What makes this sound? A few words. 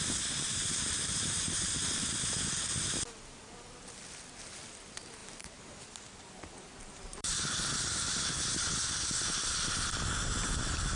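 insects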